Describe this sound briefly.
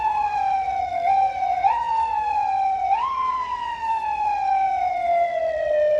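Emergency vehicle siren, loud, its tone pushed up quickly and left to fall slowly several times over.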